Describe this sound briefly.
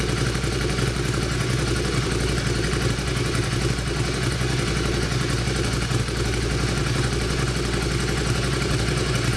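Ducati Scrambler 803's air-cooled L-twin engine idling steadily through an Arrow Pro-Race twin slip-on silencer made for a Honda CB1000.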